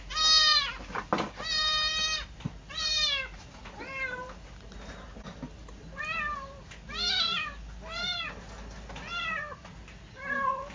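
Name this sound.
cat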